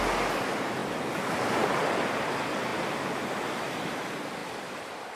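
Ocean surf: a steady rush of breaking waves that swells slightly about one and a half seconds in and then slowly fades out.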